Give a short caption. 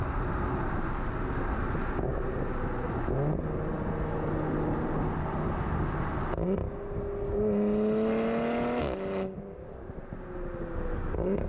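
B9 Audi RS4's twin-turbo V6 exhaust through a Milltek non-resonated sports exhaust, heard close to the tailpipes while driving, with wind and road noise.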